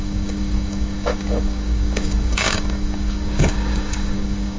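A few small metallic clicks and a short rattle from a watchmaker's fine steel hand tool working on a watch movement in a metal movement holder; the loudest comes about halfway through, with a sharp click just after.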